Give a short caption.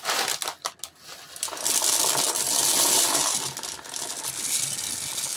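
Plastic airsoft BBs being poured from a resealable plastic bag into a BB storage bag. A few short trickles and clicks come first.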